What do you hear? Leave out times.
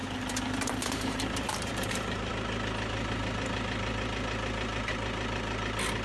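Car engine idling steadily while its tyre rolls over and crushes wristwatches and a plastic toy figure on paving, with sharp cracking and crunching in clusters.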